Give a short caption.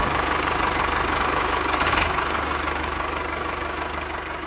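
Mini toy tractor running steadily with an engine-like putter, a fast even low pulse, while it pulls a four-furrow plough through sand.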